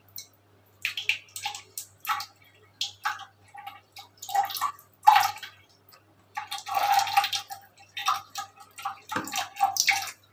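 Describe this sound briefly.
Cats lapping water from a plastic bucket: quick, irregular wet laps and small splashes.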